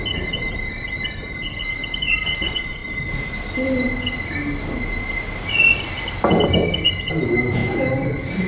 weichselstr, ohrenhoch - passage, by seiji morimoto
01.02.2009 15:45, recording based on a performance by artist seiji morimoto. installation at ohrenhoch, a gallery specialized in sound. people entering the room, talking, microphone close to a little speaker.
Berlin, Deutschland, 1 February 2009